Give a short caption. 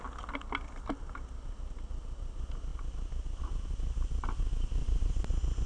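Wind buffeting the microphone of a camera on a moving mountain bike, with rattling over the rough dirt track.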